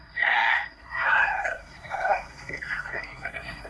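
High-pitched human voices yelling. One loud shout comes about half a second in, followed by several quieter calls and shrieks.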